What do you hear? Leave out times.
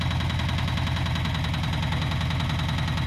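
Goldoni motoagricola's engine running steadily with an even, pulsing beat.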